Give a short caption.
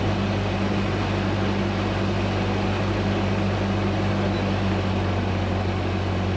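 Single-engine Cessna's piston engine and propeller running steadily on the ground, a constant low drone heard inside the cockpit.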